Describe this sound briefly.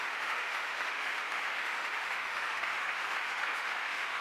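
A large audience applauding, steady and sustained throughout.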